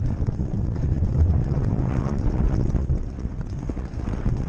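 A retired racehorse galloping on turf, heard from the saddle: quick hoofbeats over a heavy low rumble.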